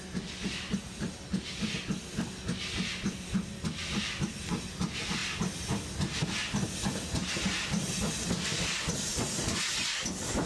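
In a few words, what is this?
steam locomotive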